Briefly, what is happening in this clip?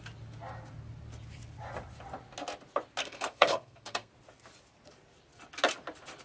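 Scattered clicks and taps of a wrench and socket working the headlight-motor bracket bolts as they are loosened.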